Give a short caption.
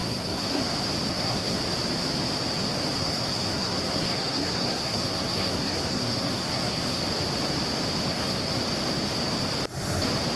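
Iguazu Falls' massive waterfalls pouring into the gorge: a steady, loud rush of falling water.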